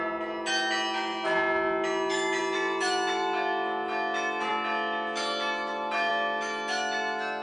Les Pinces, Pl. de la République, Tourcoing, France - Église St-Christophe - Tourcoing - Carillon
Église St-Christophe - Tourcoing
Carillon
Maitre carillonneur : Mr Michel Goddefroy